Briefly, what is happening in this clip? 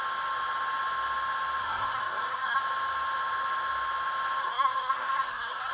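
Class 47 diesel sounds from a DCC sound decoder played through a small double iPhone speaker in a model locomotive. A steady whine holds, with a faint low engine rumble beneath it.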